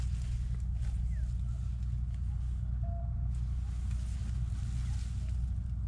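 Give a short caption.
Outdoor ambience: a steady low rumble with a few faint bird chirps and small scattered clicks above it.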